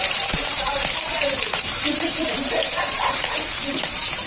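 Tempering spices (fenugreek seeds, dried red chillies, bay leaf and green chillies, with sugar) sizzling in hot oil in a kadai. It makes a steady hiss with scattered sharp pops and crackles.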